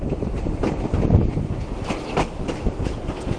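Wheels of a steam train's passenger carriages rolling along the track, heard from an open carriage window: a steady rumble with sharp clacks over the rail joints, the loudest past the middle and just before the end.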